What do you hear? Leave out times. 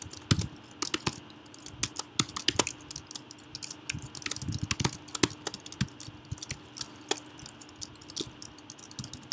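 Typing on a computer keyboard: quick, irregular keystrokes in runs with short pauses, over a faint steady hum.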